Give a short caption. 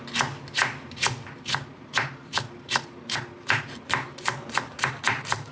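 A kitchen knife chopping onion and red cabbage on a wooden cutting board, each cut a sharp knock on the wood.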